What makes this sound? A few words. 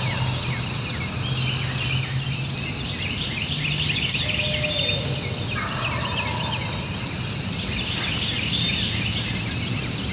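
wild turkey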